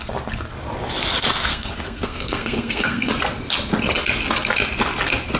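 A person chewing a soft steamed bun close to the microphone: faint, scattered small mouth clicks, with a brief soft hiss about half a second in.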